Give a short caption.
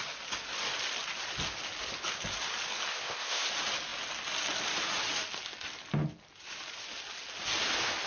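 Bubble wrap and a plastic bag crinkling and rustling as a tail light is unwrapped by hand.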